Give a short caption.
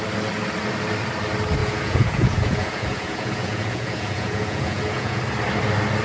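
Several electric fans running together: a steady motor hum under the rush of air from the spinning blades.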